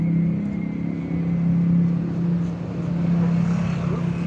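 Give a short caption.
A steady low engine hum that holds one pitch throughout.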